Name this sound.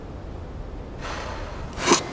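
dripping liquid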